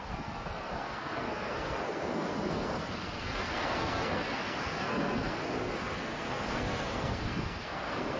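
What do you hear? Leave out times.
Whitewater rapids rushing and splashing around a kayak running them, swelling in surges as waves break over the bow and camera.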